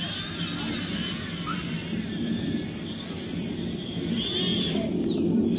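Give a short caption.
The small electric drive and lift motors and gearboxes of a Bruder CAT compact loader model whine and squeal as it drives and works its bucket in sand. The whine wavers in pitch and starts and stops again and again.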